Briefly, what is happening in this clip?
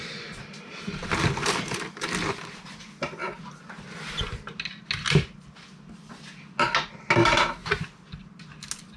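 Hands handling a model car and its packaging: irregular small clicks, taps and rustles.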